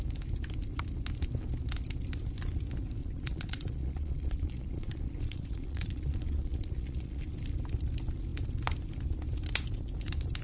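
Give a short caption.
A wooden cooking stick stirring and scraping dry maize flour in a metal sufuria, heard as scattered sharp clicks and crackles over a steady low rumble.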